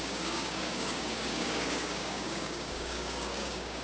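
A pack of winged sprint cars' 410 cubic-inch V8 engines running together at racing speed around a dirt oval: a steady, blended engine noise with no single car standing out.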